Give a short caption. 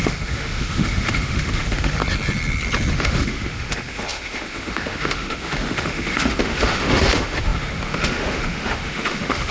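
Mountain bike ridden down rocky forest singletrack.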